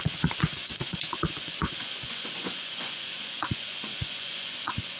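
Computer keyboard typing, faint: a quick run of keystrokes for about two seconds, then two single clicks later on.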